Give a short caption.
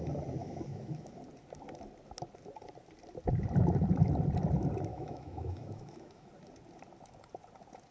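Scuba regulator exhaust bubbles heard underwater.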